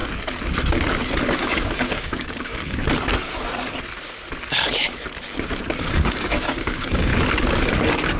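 2019 Transition Smuggler 29er trail bike ridden down a rough, rocky descent: tyres rolling and skidding over rock and dirt under a steady rumble, with the bike's parts rattling and knocking at every hit.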